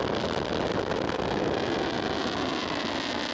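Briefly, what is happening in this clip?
Kuaizhou 11 solid-fuel rocket's motor noise as it lifts off and climbs, a loud, steady rushing noise.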